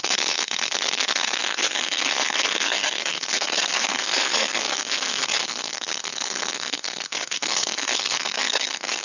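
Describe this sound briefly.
Compact router running continuously as its bit cuts a deep mortise in a wooden chair part.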